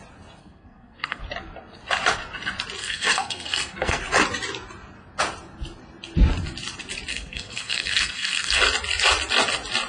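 Foil wrapper of a trading-card pack being torn open and crinkled: irregular crackling rustles starting about a second in and busiest near the end.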